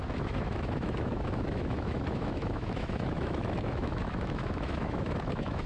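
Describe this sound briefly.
Loud, steady wind rushing over the microphone at highway speed, over the low running noise of a Can-Am Ryker Rally three-wheeled motorcycle.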